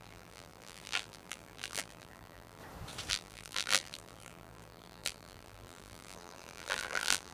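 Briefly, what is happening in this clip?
Corn husks being torn off ears of corn by hand.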